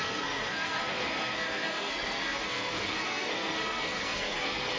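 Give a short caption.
Band sawmill cutting lengthwise through a bayur (wadang) log: a steady hiss of the blade in the wood over the running machine, holding an even level throughout.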